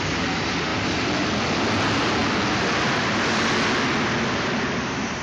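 BriSCA F1 stock cars' V8 engines racing around an indoor arena track, a loud dense engine noise that builds towards the middle and eases off a little near the end.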